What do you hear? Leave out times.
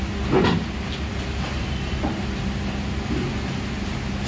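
Steady low mechanical hum of workbench equipment.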